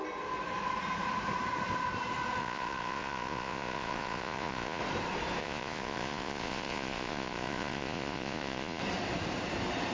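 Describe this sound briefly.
A train passing close by: a steady, loud rumble of its wheels on the rails.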